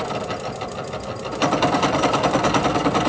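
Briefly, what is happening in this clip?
Bridgeport milling machine's end mill cutting around the scalloped, drilled-out hole in a steel flange plate, taking off the leftover ridges.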